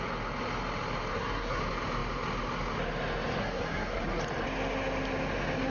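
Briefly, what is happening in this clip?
Military vehicle engine running with a steady drone, heard from on board a vehicle in the convoy.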